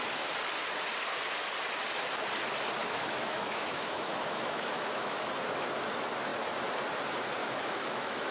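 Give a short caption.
Surf on a rocky beach: a steady rushing hiss of water.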